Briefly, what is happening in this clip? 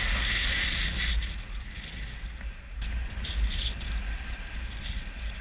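Strong wind and airflow rushing over the camera microphone during a speed-wing flight: a heavy low buffeting with a hiss above it that swells and eases with the gusts.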